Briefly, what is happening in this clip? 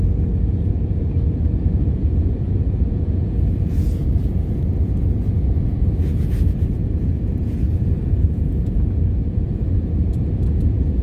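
Steady low rumble of a jet airliner in flight, heard inside the cabin: engine and airflow noise with a faint steady hum on top.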